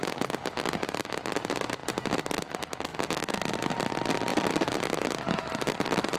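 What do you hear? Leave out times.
Fireworks finale barrage: a continuous, dense rush of shell bursts and crackling with no pauses, a few long whistles rising over it.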